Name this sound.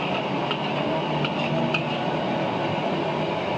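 spatula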